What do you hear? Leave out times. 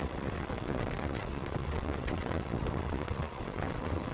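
Wind rushing past an open window of a moving passenger train and buffeting the microphone, over the train's steady running noise, with a few sharp clicks from the wheels and track.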